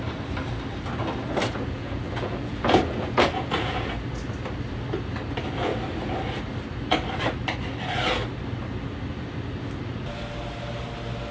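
Electrical cable being pulled by hand through an overhead access cavity, rubbing and scraping against the panel edges with scattered knocks, over a steady low hum.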